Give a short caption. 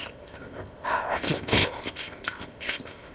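Close-miked chewing of instant miso ramen noodles: wet mouth sounds and small irregular clicks.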